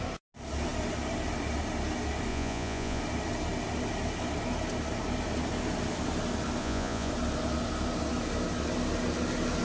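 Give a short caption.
Tractor-driven threshing machine running steadily: the Fiat 480 tractor's diesel engine drives the thresher drum while mustard stalks are fed in, a steady hum under a broad hiss.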